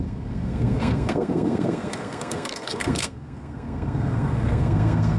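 A Jaguar F-Type's door shuts with one sharp clunk just after the start, then footsteps and small clicks and rattles follow. About three seconds in, the outdoor background drops away abruptly.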